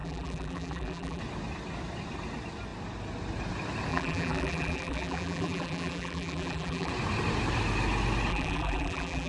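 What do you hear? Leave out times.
Diesel engines of fire trucks idling steadily.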